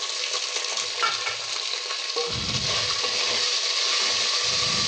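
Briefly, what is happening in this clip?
Crushed green chillies sizzling as they hit hot mustard oil and ginger paste in an aluminium pot, with a wooden spoon stirring through them.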